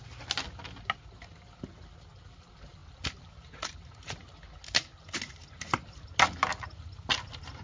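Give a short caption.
A knife blade chopping and tapping into an upright bamboo pole.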